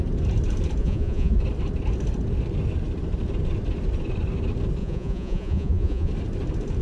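Airliner cabin noise while taxiing after landing: a steady low rumble from the engines and the wheels on the tarmac.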